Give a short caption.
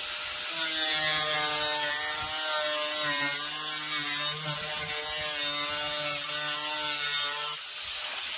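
4-inch angle grinder with a cutting disc spinning up and cutting through a fiberglass-reinforced plastic (FRP) panel: a steady motor whine under a loud, hissing grind, its pitch shifting a few times as the load changes.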